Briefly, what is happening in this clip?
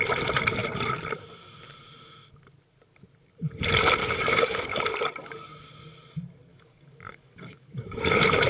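Scuba diver breathing underwater through a regulator.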